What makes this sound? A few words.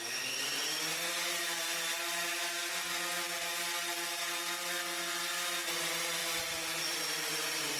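drone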